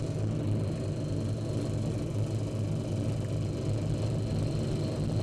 Southville, Bristol, Bristol, City of Bristol, UK - Noisy Air Vent on Pavement
Yellow air vent on pavement making loud clicking noise, recorded with NTG-2 onto minidisc.
20 December 2014, 20:00